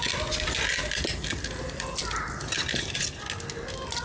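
Handfuls of washed goat-head meat being squeezed out and dropped into a pot of boiling water: a run of short, irregular wet splashes and clicks that thins out after about three seconds.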